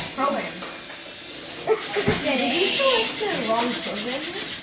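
Children's voices talking indistinctly, with a couple of short knocks early on and about one and a half seconds in, dropping quieter near the end.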